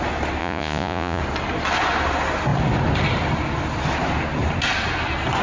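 Ice hockey play in a rink: a handful of scattered knocks and thuds from sticks, puck and boards, the heaviest a dull thud about two-thirds of the way through, over steady rink noise.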